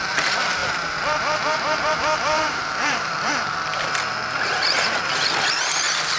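Radio-controlled car's motor whining in short revs, about three a second: each time the pitch rises quickly and then drops back. A higher whine climbs several times near the end.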